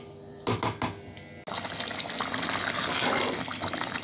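Two sharp knocks near the start, then, from about one and a half seconds in, a dense bubbling and crackling as thick chana dal with fenugreek leaves simmers in a pot and is stirred with a spoon.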